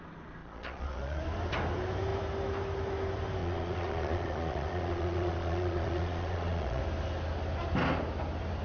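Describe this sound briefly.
Heavy Volvo FM truck's diesel engine running while hauling a yacht on a low-loader trailer.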